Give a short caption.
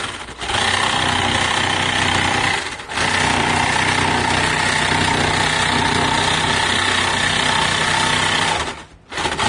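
Einhell electric jigsaw running and cutting through a wooden board, trimming off excess material.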